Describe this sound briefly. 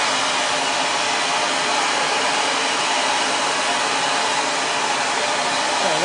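Steady, loud hiss of steam from a miniature ride-on steam locomotive.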